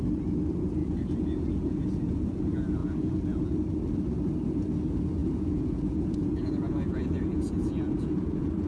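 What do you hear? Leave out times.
Steady low roar inside the cabin of a Boeing 737-300 climbing after takeoff: its CFM56 jet engines and the rushing air, even in level throughout. Faint passenger voices come through at moments.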